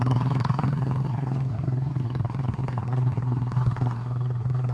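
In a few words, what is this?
motorcycle engine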